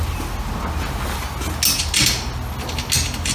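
Small metal clicks and scrapes of a bolt and nut being fitted by hand through a wheelbarrow's steel leg and cross brace, with a few sharp clicks in the second half.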